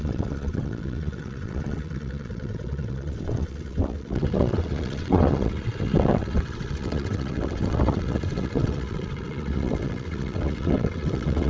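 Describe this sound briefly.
Single-cylinder diesel engine of a two-wheel walking tractor running steadily under load, pulling a trailer through deep mud.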